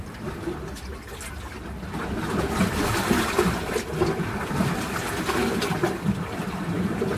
Marotta PU, Italia - dentro gli scogli
ho infilato il mio Zoom H2N dentro le cavità degli scogli, tenendolo con una mano, settato su MS